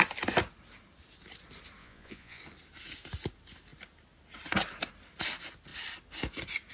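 Stiff paper cards and a card sleeve from a sunglasses box being handled: scattered short rustles, scrapes and light taps, with quiet gaps between.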